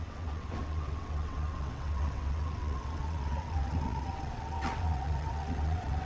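Road traffic: a steady low rumble of engines from slow-moving vans and lorries, with a thin high tone drifting slowly down in pitch and a brief sharp click about five seconds in.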